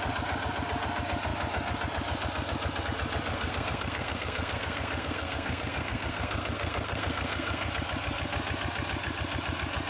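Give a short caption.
Single-cylinder diesel engine of an RT 140 Plus hand tractor running steadily, with rapid, even firing pulses.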